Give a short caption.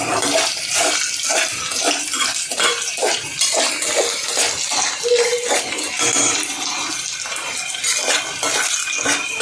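Spoon scraping and clinking against the side and bottom of an aluminium saucepan as chopped nux vomica is stirred in ghee.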